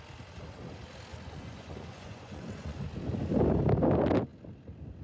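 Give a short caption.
Tractor diesel engine running under load while pulling a plough through the soil, with a Ford 6410 working the field in the later part.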